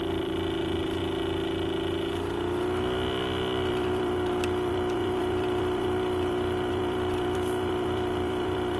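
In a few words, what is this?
hum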